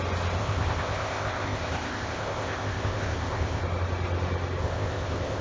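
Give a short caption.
Motor yacht's engines droning steadily under way, with wind and the rush of water from the wake.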